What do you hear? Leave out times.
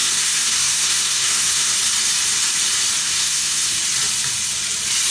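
Wok of roasted duck and bitter gourd boiling hard on a gas flame, with hot water just added: a steady sizzling hiss.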